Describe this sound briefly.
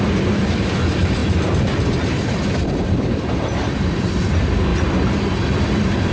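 Freight train of ethanol tank cars rolling past: a steady noise of steel wheels on the rails, with wheels clicking over rail joints now and then.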